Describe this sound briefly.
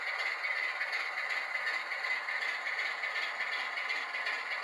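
Bachmann Class 25 model diesel locomotive running steadily along the track: a continuous rattle and clatter of wheels and motor, mixed with the diesel engine sound from its DCC sound decoder's small onboard speaker.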